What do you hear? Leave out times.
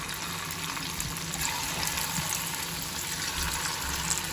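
Batter-coated chicken pieces frying in hot oil in a frying pan.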